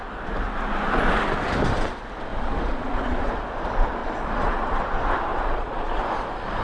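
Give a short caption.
Road traffic.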